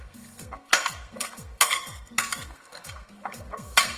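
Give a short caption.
A metal spoon stirring and turning chunks of seasoned raw goat meat in a glass bowl.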